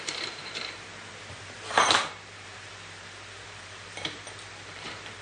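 Metal clinks and one short, loud scraping clatter about one and a half seconds in as a steel lathe chuck is handled and fitted on the headstock, over a steady low hum.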